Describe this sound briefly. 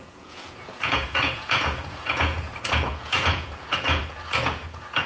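Hydraulic floor jack being pumped by hand.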